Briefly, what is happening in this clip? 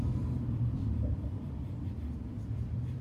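Pencil sketching on paper: a series of light, short strokes as an eye is drawn, over a steady low rumble.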